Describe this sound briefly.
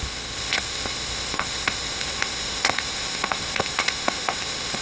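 Scattered raindrops of a thunderstorm hitting close to the microphone.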